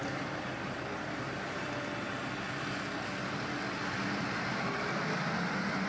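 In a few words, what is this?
diesel engine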